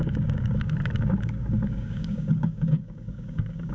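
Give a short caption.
ATV engine running at a steady pace as the quad drives along a rough trail, with scattered clicks and rattles.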